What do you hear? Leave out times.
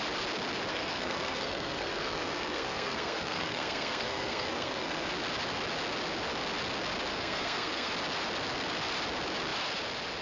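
Edge Marine Velocity LS jet boat under way on a river, heard from on board.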